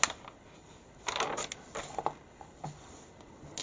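Pages of a glossy magazine being turned by hand: a few short paper rustles and flicks with quiet gaps between them.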